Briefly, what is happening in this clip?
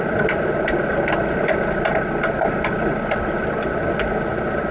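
Underwater sound in a swimming pool, heard through a submerged camera: a steady hum and rush with a few faint steady tones.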